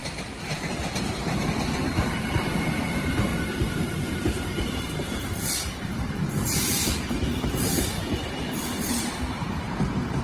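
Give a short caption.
DSB class EB (Siemens Vectron) electric locomotive hauling a rake of double-deck coaches past at close range: a loud, steady rumble of wheels on rails that swells and fades in pulses as the bogies go by.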